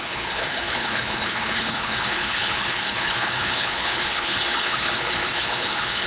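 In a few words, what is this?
faucet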